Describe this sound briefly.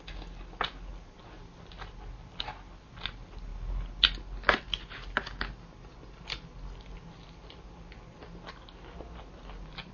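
Close-miked eating: a person biting and chewing crunchy food.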